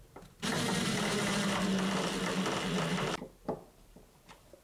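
DeWalt 12V cordless impact driver running for about three seconds, driving in a GFCI receptacle's mounting screw, then stopping; a few light clicks follow.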